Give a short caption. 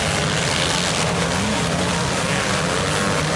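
A large pack of off-road racing motorcycles running together on sand, many engines revving at once in a continuous loud din. Their pitch keeps rising and falling as riders work the throttle up the dune.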